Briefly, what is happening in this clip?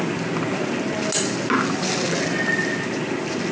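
Scissors snipping through a folded plastic shopping bag, cutting it into strips.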